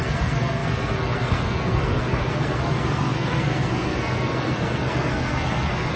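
Steady low mechanical hum over a rumbling background noise, unchanging throughout.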